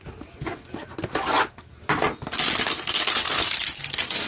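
Handling of a cardboard trading-card hanger box with gloved hands: a few light clicks and taps at first, then from about two seconds in a dense scraping rustle as the box is picked up and turned over.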